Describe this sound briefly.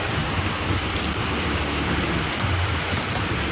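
Shallow river running fast over a rocky bed, a steady rushing hiss, with a low rumble of wind on the microphone.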